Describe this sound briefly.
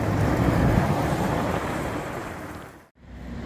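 Road traffic passing close by on a highway: cars and other motor vehicles drive past one after another, the engine and tyre noise swelling and fading with each. The sound breaks off abruptly several times.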